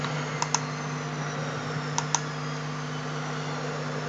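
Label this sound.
computer keyboard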